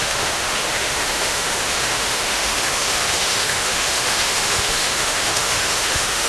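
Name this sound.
rain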